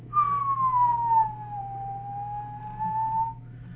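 A person whistling one long note that slides down in pitch and then levels off, lasting about three seconds, with some breath noise as it starts.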